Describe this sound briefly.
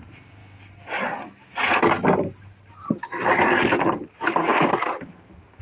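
Loose plywood sheets scraping and rubbing against each other and the floor in several short bursts as they are shifted underfoot.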